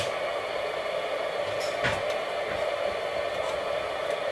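Sony ICF-2001D receiver's speaker giving a steady AM hiss and interference noise with no clear station, which the repairer puts down to too much other equipment switched on nearby. Two short clicks come from the set's controls, one just after the start and one about two seconds in.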